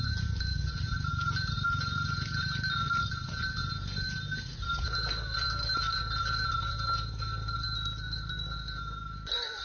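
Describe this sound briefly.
Goats being herded along a path, with bell-like clinking and an occasional bleat over a steady high-pitched background drone.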